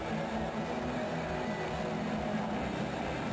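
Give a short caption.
Motorcycle engines running steadily inside a steel-mesh globe of death, a continuous loud drone without a break.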